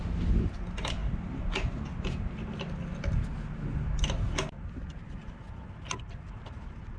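Adjustable wrench and unicycle pedal clinking as the old pedal is loosened off the crank: a handful of sharp, separate metallic clicks, spaced irregularly.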